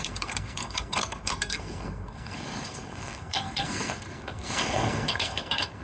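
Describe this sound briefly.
Handling sounds from a heated vest being examined: scattered light clicks and taps.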